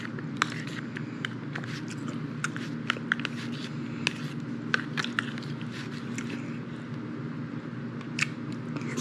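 Metal fork clicking and scraping against a black plastic microwave tray while rice is scooped up and eaten, with scattered small mouth clicks of chewing. A steady low hum runs underneath.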